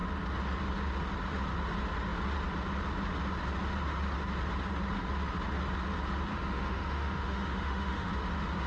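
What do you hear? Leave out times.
Light high-wing aircraft in cruise flight: steady drone of its engine and propeller with rushing airflow, heard from outside the airframe.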